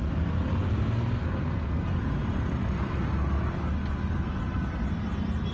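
Heavy mixed road traffic: motorcycles, scooters and cars passing, their engines and tyres making a loud, steady, dense rumble.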